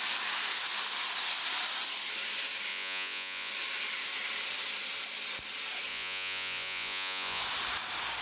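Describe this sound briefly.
Wet dasheen bush (taro) leaves and stems sizzling in hot oil in a pan: a steady hiss of steam as the rinse water on the leaves hits the hot fat.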